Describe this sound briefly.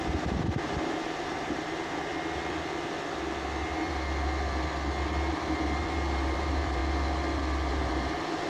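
Paramotor engine and propeller running steadily in flight, a constant drone.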